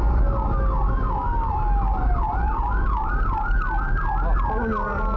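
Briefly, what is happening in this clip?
Emergency vehicle siren sounding.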